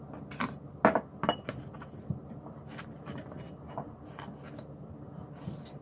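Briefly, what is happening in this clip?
Kitchen knife chopping broccoli on a wooden cutting board.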